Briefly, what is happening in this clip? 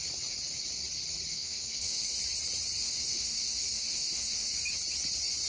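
Steady, high-pitched insect chorus chirring without a break.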